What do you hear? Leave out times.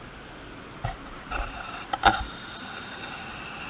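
Steady rush of river water, fading up from quiet. A few short, louder sounds break through it.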